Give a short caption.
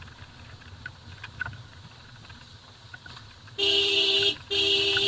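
Low steady rumble of a car creeping over a rough dirt track.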